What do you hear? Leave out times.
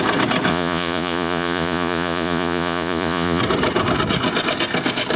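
Inline four-cylinder petrol engine running close up with the bonnet open, a dense, fast mechanical ticking clatter over the engine note.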